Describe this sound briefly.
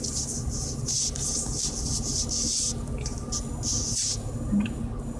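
Soft, short scratchy rubs, about ten in irregular succession: a fingertip swiping across a phone's touchscreen to scroll, over a faint steady hum.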